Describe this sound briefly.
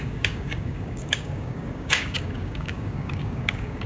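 Aluminium poles of a folding camping chair frame clicking and clacking as the sections are unfolded and snapped into place. Irregular sharp clicks throughout.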